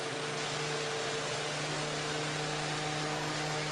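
Countertop blender running steadily: a constant whir with a low, even motor hum.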